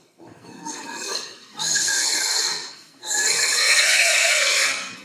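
Pigs squealing: two long, loud squeals, the first starting about one and a half seconds in and the second following right after, each lasting over a second. Quieter pig noises come before them.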